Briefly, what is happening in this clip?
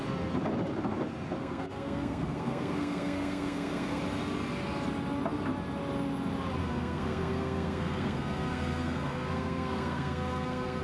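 Komatsu PC800LC hydraulic excavator's six-cylinder diesel engine working under load through a dig-and-load cycle, its pitch rising and falling slightly as the hydraulics pull.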